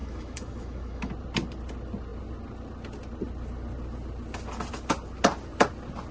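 A few sharp plastic-and-metal clicks and knocks as hands work a snow-covered roof ski rack and the skis in it. The loudest three come close together near the end, over a low steady hum.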